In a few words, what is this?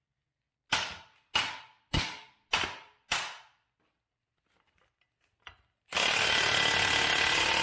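impact wrench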